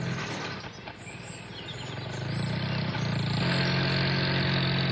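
A motor running with a steady drone that grows louder and settles to an even pitch about halfway through.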